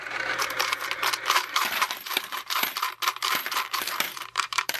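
Coins rattling inside a hollow plastic 1993 Happiness Express Sonic the Hedgehog coin bank as it is shaken hard, spilling out through the bottom hole and clinking onto a pile of coins on the table. It is a dense, continuous run of metallic clinks.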